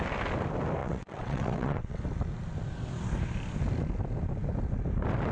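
Wind buffeting the microphone of a camera riding in a moving vehicle, a dense rushing rumble with road noise. The sound cuts out briefly a little over a second in.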